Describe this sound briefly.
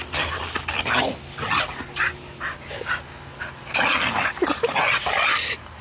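Two dogs play-fighting on sand: short snorts, breaths and scuffles come and go.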